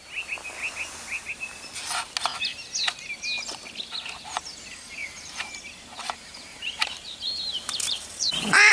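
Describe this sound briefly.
A hen mallard's loud, rapid series of about five quacks, calling to drakes.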